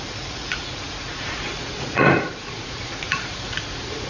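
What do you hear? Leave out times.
Light clicks of a small steel pick tool against a transmission's forward clutch retainer.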